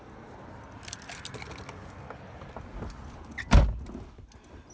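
Someone getting into a car, with light rattles and small clicks, then a car door slammed shut with a loud low thud about three-quarters of the way through.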